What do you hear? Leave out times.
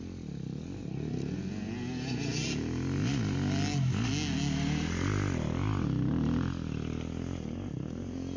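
Two enduro dirt bikes, a KTM XC-W 125 two-stroke and an EXC-F 250 four-stroke, revving up and down over and over as the riders open and close the throttle through tight turns.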